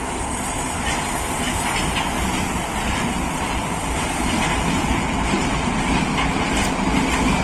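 ChME3 diesel shunting locomotive and its freight wagons rolling slowly past: a steady rumble of the engine and wheels, with a few faint clicks of wheels over rail joints, growing slightly louder.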